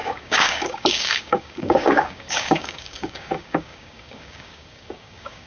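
Water poured from a plastic jug splashing onto the flat sawn face of a silver maple log, in irregular splashes that stop about four seconds in.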